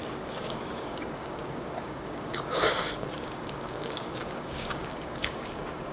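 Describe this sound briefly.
Close-miked eating sounds: chewing kimchi bacon angel-hair pasta, with small wet mouth clicks and four short, louder slurps of noodles.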